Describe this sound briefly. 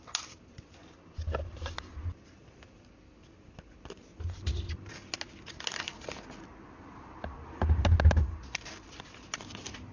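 Hands handling a cardboard toy box and hard plastic parts: scattered taps, knocks and scrapes.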